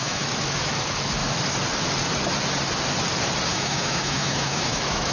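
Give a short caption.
Steady hissing background ambience.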